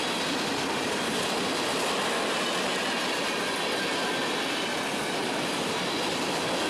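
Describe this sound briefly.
Freight cars of a passing freight train, tank cars, boxcars and covered hoppers, rolling by at track speed. Steel wheels clatter over the rail joints in a loud, steady, unbroken rumble.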